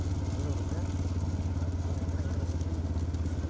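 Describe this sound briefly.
A pack of motorcycles running together at steady speed, their engines making a continuous low drone, with people's voices over it.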